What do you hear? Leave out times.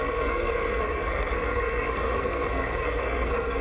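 John Deere 2305 compact tractor's three-cylinder diesel engine running steadily, close to the camera.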